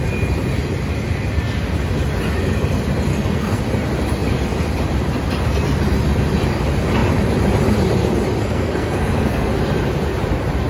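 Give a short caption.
Freight train of open-top freight cars rolling past close by: a steady rumble of steel wheels on the rails with light clicking over the joints.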